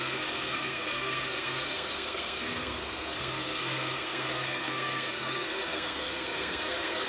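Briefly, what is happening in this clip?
Automatic PCB V-cut depaneling machine running, its motor-driven circular blade spinning and cutting along a panel of circuit boards with a steady hiss, joined by a low hum that pulses on and off in repeating groups.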